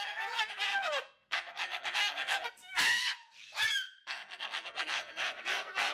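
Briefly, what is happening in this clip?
Moluccan cockatoo calling right at the microphone: rapid chattering and a drawn-out wavering call, broken by three sharp rising screeches.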